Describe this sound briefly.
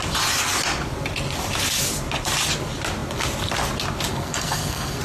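Sliding paper trimmer cutting through a sheet of shipping-label stickers.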